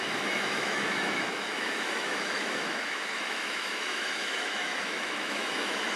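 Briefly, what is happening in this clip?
A long freight train of double-stacked container wagons and car-carrier wagons rolling past.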